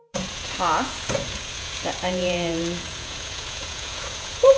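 Shaved Brussels sprouts sizzling in ghee in a stainless skillet while a spatula stirs and scrapes them. A sudden louder clunk comes near the end, as diced onion is tipped in from a bowl.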